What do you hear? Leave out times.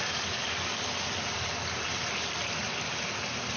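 Chicken pieces and potatoes sizzling steadily in hot oil in a kadai, with about five sharp knocks as a spatula strikes the pan while the pieces are turned.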